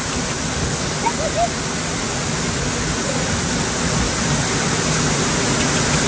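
Waterfall close by, a steady rush of water pouring down onto rocks that grows slightly louder toward the end.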